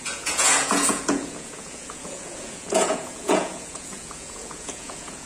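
Steel spatula scraping and clinking against a metal kadai of curry. The strokes come in two bunches, one about half a second in and a pair of sharper knocks around two and a half to three and a half seconds in.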